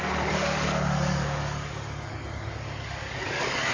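A motor vehicle's engine running nearby, a steady low hum that swells as it passes about a second in and then fades.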